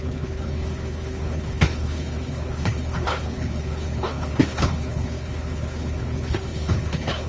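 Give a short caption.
A metal spatula spreading sauce on a pizza base in a stainless-steel tray, with scattered sharp clicks and taps of metal on metal. Under it runs a steady low hum.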